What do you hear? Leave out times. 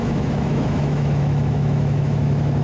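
Running sound of a KiHa 75 diesel railcar heard inside the passenger cabin: its Cummins diesel engine drones steadily under way, the engine note stepping up and down a few times.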